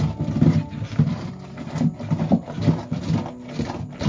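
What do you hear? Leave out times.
Quick, irregular knocking and clattering of household things being handled, moved and set down.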